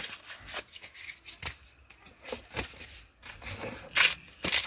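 Freshly picked ears of green corn being trimmed with a machete and handled: irregular rustling, crunching and tearing of the husks, with scattered sharp clicks and snaps.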